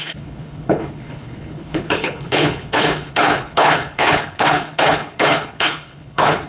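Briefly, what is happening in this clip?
Hammer striking a masonry chisel to chip old ceramic tile off a countertop.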